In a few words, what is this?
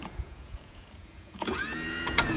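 wheelchair lift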